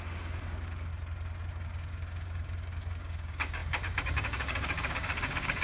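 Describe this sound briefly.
Tractor engine running steadily.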